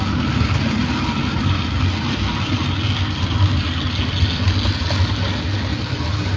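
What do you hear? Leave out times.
OO gauge model freight train running past on the track: a steady low motor hum with the rumble of wheels on rail.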